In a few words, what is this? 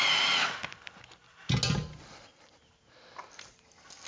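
cordless drill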